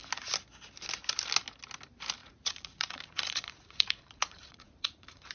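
Tracing paper crinkling in irregular crackles as hands press and shift it over a stone.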